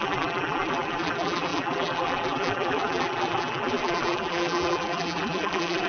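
Small narrow-gauge diesel locomotive, built by LKM Babelsberg, with its diesel engine idling steadily close by.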